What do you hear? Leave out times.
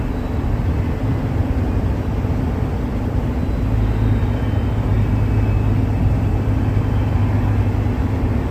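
Double-stacked container cars of a freight train rolling past at a distance: a steady rumble of steel wheels on rail, with faint short high squeals now and then.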